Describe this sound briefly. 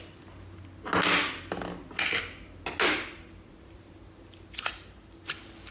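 Store-bought slime being handled and peeled out of small plastic tubs into a bowl of clear slime: scattered sticky squelches, pops and crackles, with the plastic tubs clicking.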